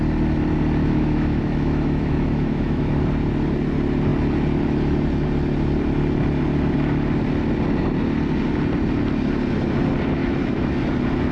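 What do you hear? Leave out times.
Segway Snarler AT6 L ATV's 570 cc single-cylinder four-stroke engine running under way.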